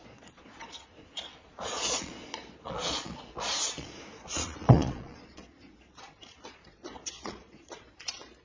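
A man slurping from a bowl: four loud, drawn-in slurps over about three seconds, then a single knock about four and a half seconds in, likely the bowl put down on the table, followed by faint small clicks.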